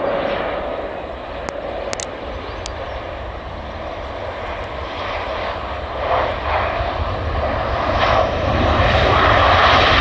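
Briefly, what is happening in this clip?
A Boeing 737-800's CFM56 jet engines during landing and the roll-out along the runway.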